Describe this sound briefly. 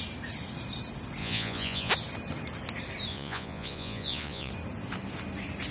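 Small birds chirping in short high calls, in clusters, over a faint background hiss. A few sharp clicks are mixed in.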